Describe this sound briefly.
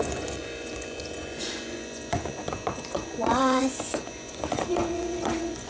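A thin stream of water runs from a toy plastic sink's faucet into its basin.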